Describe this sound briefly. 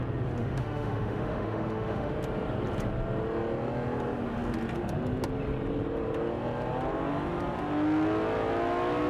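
Car engine heard from inside the cabin while the car is driven hard on a race circuit, over steady road and tyre noise.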